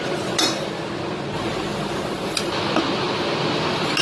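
Sharp clicks and knocks of a hand-operated plastic dry-fruit chopper being handled and its cup fitted into the base: one sharp click about half a second in, two lighter ones later, and a quick run of clicks near the end, over a steady background hum.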